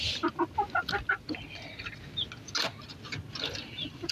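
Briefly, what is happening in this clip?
Chickens clucking softly in short, scattered notes, with a few sharp clicks and knocks from cage handling.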